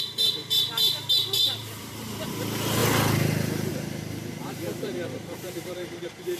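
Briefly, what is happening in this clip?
A motor vehicle passing close by.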